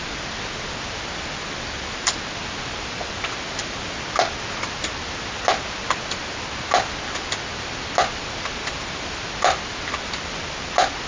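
Daisy PowerLine 901 multi-pump air rifle being pumped: a sharp click at each stroke of the forend pump lever, six of them about a second and a quarter apart, with fainter clicks of handling between.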